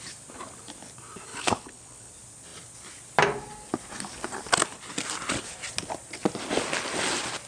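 Cardboard shipping box being opened by hand: the taped flaps are pried and pulled apart with a few sharp cardboard snaps and small scrapes, then a longer rustle of cardboard near the end.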